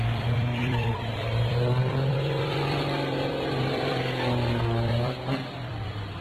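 Diesel truck engine held at high revs through a tyre-smoking burnout, its note bending slightly up and down, then dropping off about five and a half seconds in.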